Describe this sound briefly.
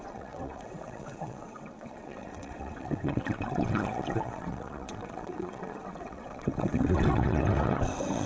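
Scuba regulator breathing underwater.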